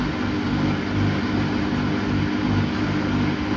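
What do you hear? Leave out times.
Samsung Eco Bubble front-loading washing machine's drain pump running with a steady low hum, pumping out the wash water before the first spin.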